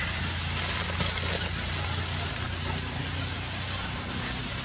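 Outdoor ambience: a steady low rumble under a faint hiss, with two short, rising, high-pitched bird chirps about three and four seconds in.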